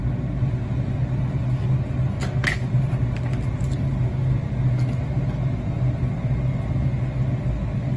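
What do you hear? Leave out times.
A steady low kitchen hum, with a few sharp clinks of a metal ladle against a soup pot.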